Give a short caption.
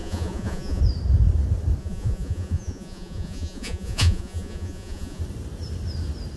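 Domestic hens making a few soft clucking calls, with scattered sharp taps and short high chirps, over a steady low rumble.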